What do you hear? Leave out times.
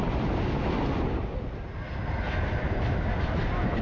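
Electric suburban local train (EMU) running, heard from aboard a coach.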